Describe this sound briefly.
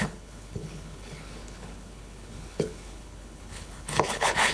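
Chef's knife slicing raw tuna on a wooden cutting board.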